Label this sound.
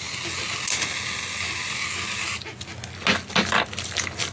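slime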